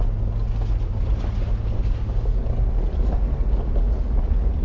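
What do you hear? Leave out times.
Car driving slowly over a gravel road: a steady low rumble of engine and tyres, with small stones crackling under the wheels and wind buffeting the bonnet-mounted microphone.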